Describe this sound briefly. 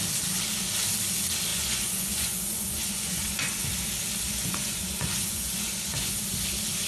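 Chicken livers sizzling in olive oil in a frying pan while being stirred with a silicone spatula; a steady frying hiss with a few sharp clicks.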